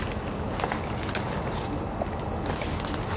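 Footsteps in dry leaf litter and twigs on a forest floor: scattered light crackles and snaps, with one sharper snap about a second in.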